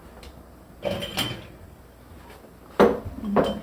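Utensils clinking and knocking against the soup pot and glass canning jars as hot soup is ladled through a canning funnel into pint jars. There are a couple of light, ringing clinks about a second in, then louder knocks about three seconds in.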